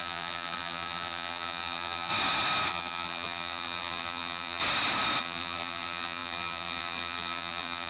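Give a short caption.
Fighter jet's turbofan engine running at idle.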